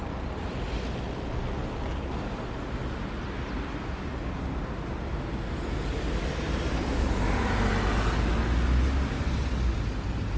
main root between Deutschlandsberg and Graz
Katrin Höllebauer
Lannach, Austria, December 2015